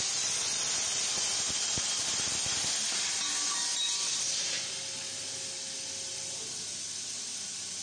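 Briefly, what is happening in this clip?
CNC plasma cutting torch firing its arc on a metal pipe: a few light clicks.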